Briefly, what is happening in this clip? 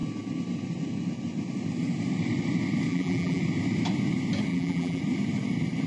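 A blacksmith's forge running with its air blast and fire, heating a Damascus steel billet.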